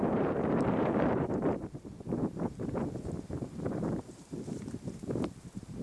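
Wind buffeting the camera microphone: a steady low rumble for about the first two seconds, then choppy gusts that come and go.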